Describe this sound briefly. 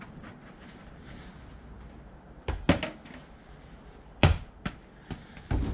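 Small toy balls thrown by hand, thudding as they hit and bounce.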